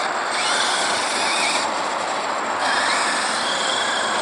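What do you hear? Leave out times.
Exceed MadBeast RC truck running over a dirt track, its motor and drivetrain whining and its tyres scrabbling in loose dirt. The sound holds steady, rising and falling slightly as the truck speeds up and slows.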